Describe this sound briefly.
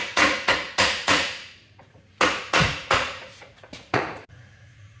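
A hammer knocks a Ford 9-inch third member down into its axle housing, seating the centre section.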